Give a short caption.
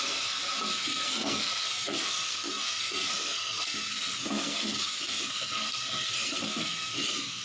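Tomato-onion masala sizzling in oil in a stainless steel pot while a metal spoon stirs it, with a steady hiss under irregular scrapes and knocks of the spoon against the pot.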